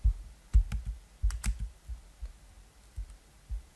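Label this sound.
handling noise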